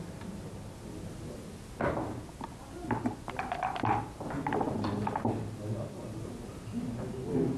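Sharp clicks and clatter of backgammon play, checkers and dice striking the board, in scattered single knocks and one quick run of clicks about three to four seconds in, over a faint room murmur.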